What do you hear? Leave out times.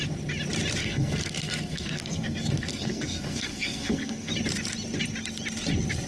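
A chorus of birds calling: many quick, repeated chirps from several birds at once, over a low steady rumble.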